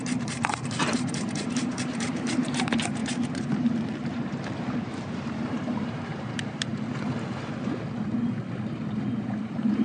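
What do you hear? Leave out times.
A hammer tapping a small steel chisel into rock.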